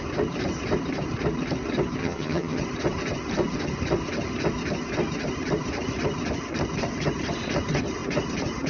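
All-in-one printer-scanner running, its mechanism giving a steady run of fast, even clicks.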